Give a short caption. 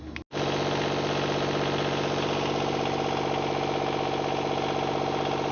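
Volvo Penta MD2040 marine diesel engine running steadily, with its cover open, after a fresh service.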